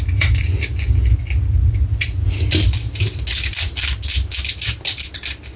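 Small precision screwdriver turning a screw into red plastic model parts, and the plastic pieces being handled, giving a run of small clicks and ticks that gets busier in the second half, over a low steady hum.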